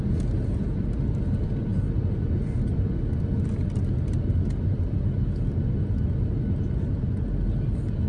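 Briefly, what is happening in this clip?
Steady low rumble of a Boeing 737-700's CFM56 jet engines and the rushing airflow, heard inside the cabin during the descent on approach.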